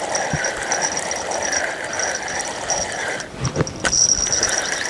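Spinning reel on a feeder rod being wound in steadily to check a bite, with a few handling knocks around four seconds in.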